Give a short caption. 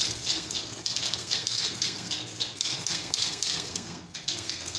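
Manual typewriters, a Godrej among them, being typed on at speed by several typists at once: a fast, unbroken clatter of key strikes.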